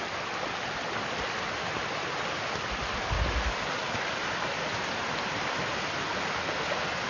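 Shallow stream rushing and splashing over rocks, a steady wash of water, with a brief low rumble about three seconds in. It cuts off abruptly just before the end.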